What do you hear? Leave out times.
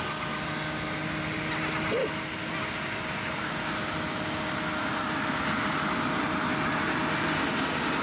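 Twin-jet RC model plane flying at a distance.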